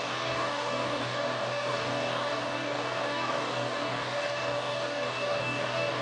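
FMC John Bean 1087 airblast orchard sprayer working behind a tractor: the sprayer's fan and the tractor engine make a steady, even drone while it blows spray into the trees.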